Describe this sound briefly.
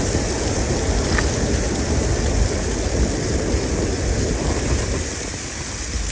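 Steady hiss of wind and falling snow in a pine woods.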